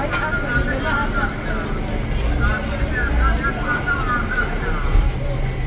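Busy street ambience: passers-by talking in the background over a low rumble of traffic, which swells briefly in the middle and again near the end.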